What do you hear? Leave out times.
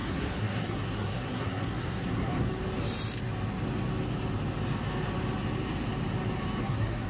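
Krone Big X 650 self-propelled forage harvester working, its X-Disc header cutting standing cereal crop: a steady machine drone with a constant whine of held tones.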